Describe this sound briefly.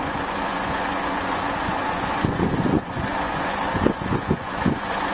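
Heavy machinery running steadily, a hum with several held tones, with a few short knocks and clicks scattered through it.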